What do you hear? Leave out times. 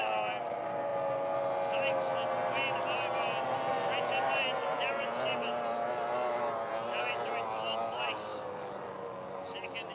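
Racing outboard engine on a race boat running flat out as it passes, its pitch sliding down and the sound slowly fading as it moves away.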